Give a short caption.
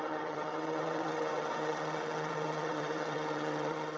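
Diesel engine of a tracked forestry harvester running hard under load as the machine works to pull itself out of deep mud. The engine note is steady but dips and recovers several times.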